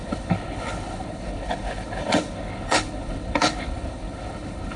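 Three sharp clicks about half a second apart, with quieter knocks and rubbing, as the gray metal case of a multimeter power supply is handled and pressed on in the hands.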